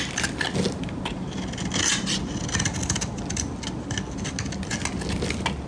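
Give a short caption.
A knife blade shaving and scraping flakes off a bar of hard, dry soap, which crunches and crackles in quick strokes.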